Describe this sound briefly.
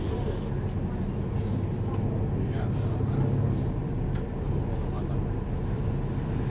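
NABI 416.15 transit bus heard from inside at the rear.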